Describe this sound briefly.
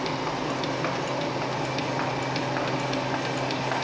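ZF490A pocket envelope machine with peel-and-seal applicator running steadily: a continuous mechanical clatter with a low hum and frequent sharp clicks.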